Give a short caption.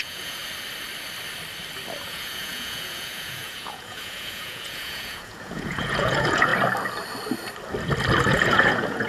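Scuba regulator exhaust bubbling, heard underwater through a GoPro's waterproof housing.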